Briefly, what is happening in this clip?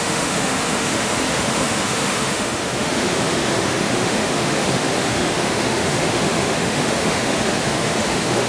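Horeb Falls' multi-level cascade rushing steadily over rock: a dense, even roar of falling water.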